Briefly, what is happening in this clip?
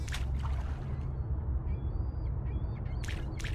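Steady rushing of sea surf with birds calling over it, and a few brief hissing sounds.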